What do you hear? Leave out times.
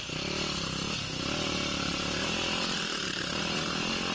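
Off-road motorcycle engine running under load, its pitch rising and falling over and over with the throttle.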